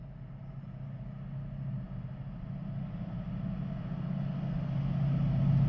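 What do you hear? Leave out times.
A locomotive approaching on the line.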